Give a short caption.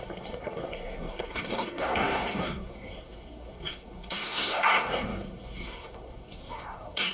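Metal ladle stirring rice and vegetables in an aluminium cooking pot: irregular scraping with several sharp clinks of metal on metal.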